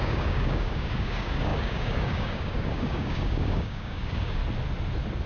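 Wind buffeting the microphone over surf breaking and washing against jetty rocks, a steady rushing noise that eases slightly about three and a half seconds in.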